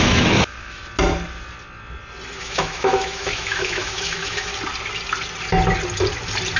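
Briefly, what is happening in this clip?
Kitchen tap running onto a nonstick frying pan in a stainless steel sink as the pan is scrubbed with a sponge, with several sharp knocks of the pan against the sink.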